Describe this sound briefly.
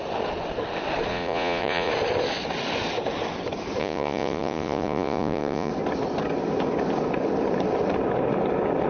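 Miniature railway mixed train of wagons and coaches rolling past, its wheels clicking and clacking over large rail joints in a steady run of beats, with a couple of short high squeals.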